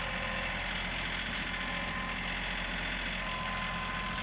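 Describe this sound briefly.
John Deere compact tractor's three-cylinder diesel engine running steadily while the front loader and grapple are worked.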